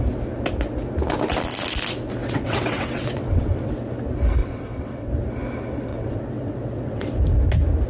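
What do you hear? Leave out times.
A deck of Moonology oracle cards being shuffled by hand.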